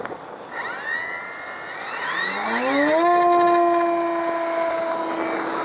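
The twin electric motors of a large RC model plane, each on a 6-cell LiPo pack, throttling up for takeoff: several whines climb in pitch over about two seconds, then hold as a loud steady whine at full throttle, sinking slightly lower near the end as the model lifts off.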